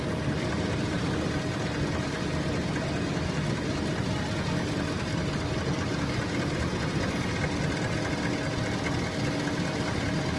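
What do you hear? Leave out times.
Four-row biscuit sandwiching machine running steadily: continuous mechanical clatter from its conveyors and feed mechanism over a faint steady hum.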